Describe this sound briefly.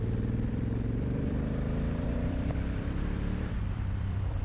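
Honda Africa Twin motorcycle engine running under way.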